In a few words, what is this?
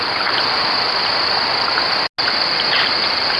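beaver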